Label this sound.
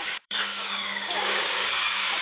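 hammer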